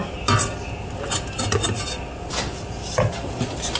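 Flour being tipped from a measuring cup into a stainless steel stand-mixer bowl: a sharp knock of the cup against the bowl about half a second in, faint handling sounds, and another knock a little after three seconds.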